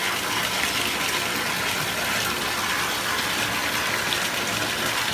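Bathtub filling: water running steadily from the tap into the tub.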